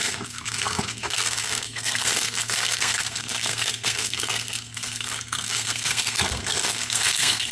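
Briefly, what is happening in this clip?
Small metal hot-air gun nozzles clinking against each other and being set down on a table one by one, mixed with plastic zip bags rustling and cardboard being handled. A steady low hum runs underneath.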